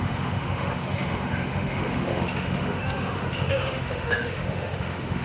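John Deere 430 tractor's two-cylinder engine running steadily, heard from a distance, with a few short high chirps over it.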